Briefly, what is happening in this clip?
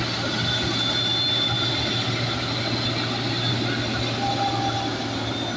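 Boeing 777 jet engines running at taxi power.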